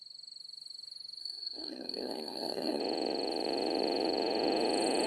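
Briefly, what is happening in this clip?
Night chorus of insects and frogs fading in.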